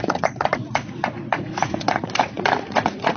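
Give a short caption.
A small group of people clapping hands, the claps uneven and separately audible rather than merging into a steady roar.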